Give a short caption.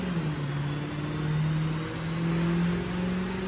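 Mercedes-Benz C63's 6.2-litre V8 through a Fi-Exhaust valved cat-back, its note climbing slowly in pitch under acceleration.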